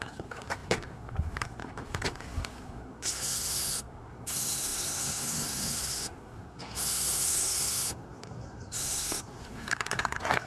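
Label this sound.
spray can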